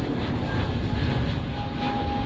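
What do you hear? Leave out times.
Airliner taking off and passing by.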